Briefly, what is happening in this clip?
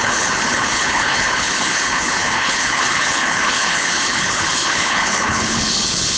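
Bell 429 helicopter's twin turboshaft engines and main rotor running up on the pad.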